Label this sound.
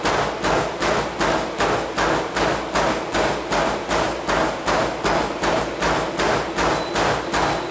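footsteps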